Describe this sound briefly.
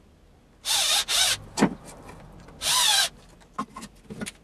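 Hands rubbing, scraping and knocking a plastic board and wood pieces together, with scattered clicks.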